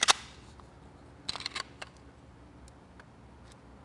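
Hard plastic clicks and clacks of 3D-printed PLA revolver parts being handled and fitted together: a sharp pair of clicks at the start, a few more about one and a half seconds in, then light scattered ticks.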